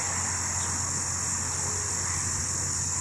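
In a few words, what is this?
rooster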